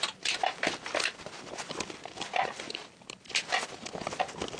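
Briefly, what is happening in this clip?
Irregular small clicks, taps and rustles of stiff electrical cable being bent and fed into relay terminals in a distribution board, and of terminal screws being worked with a screwdriver.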